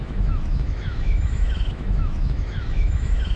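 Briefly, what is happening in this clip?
Small woodland birds singing.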